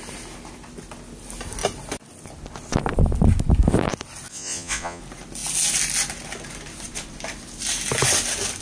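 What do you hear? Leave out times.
Cardboard-and-plastic blister packaging of a Pokémon card pack being torn open and crinkled by hand.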